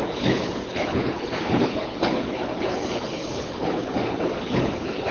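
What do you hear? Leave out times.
New York City Subway R142 train pulling out and running past.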